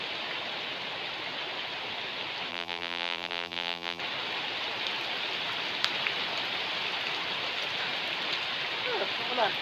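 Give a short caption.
Heavy rain falling on the surface of a creek.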